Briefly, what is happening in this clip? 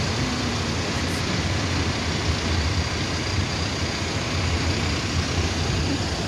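A vehicle's engine idling steadily, heard from the cab through an open window, mixed with the wash of surf breaking on the beach.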